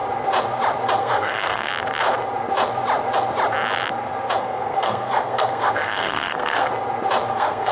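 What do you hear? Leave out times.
Techno track built from layered, slightly processed rhinoceros beetle sounds: dense clicking over a steady tone.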